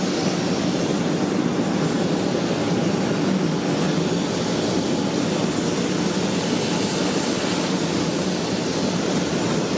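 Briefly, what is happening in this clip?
JR West 500 series Shinkansen (500 TYPE EVA) running past close by: a loud rushing with a low rumble.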